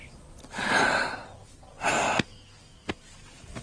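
Two short, faint breaths from a person, about one and two seconds in, then a small click.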